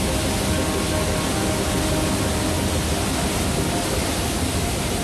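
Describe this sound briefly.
Wapama Falls pouring over boulders right beside a footbridge: a steady, dense rush of falling water.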